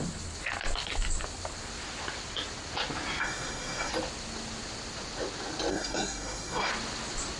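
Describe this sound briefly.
Cookware being handled on a table: scattered light knocks and clicks.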